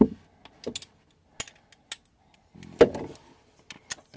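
Metal clicks and clinks of a socket wrench being handled and fitted onto a faucet's 8 mm mounting nut, with a few duller knocks, the loudest about two and a half seconds in.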